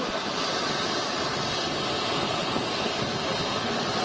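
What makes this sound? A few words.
firework fountain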